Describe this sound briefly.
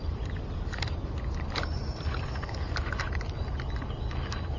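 Outdoor ambience: a steady low rumble with scattered faint clicks and a few short, thin high chirps.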